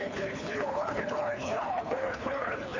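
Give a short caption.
Dirt late model race car engines running and revving as the cars roll slowly on the track, their pitch rising and falling over and over, over a steady background noise.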